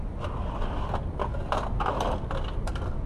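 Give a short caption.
Tool work on a workbench.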